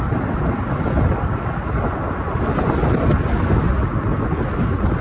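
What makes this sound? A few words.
wind noise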